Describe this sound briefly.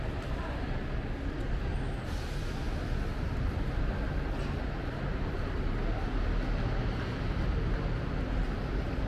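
Steady low rumble of road traffic and outdoor airport ambience.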